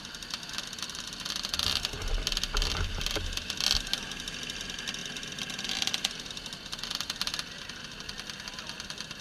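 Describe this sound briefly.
Several small moped engines idling together with a fast, even puttering.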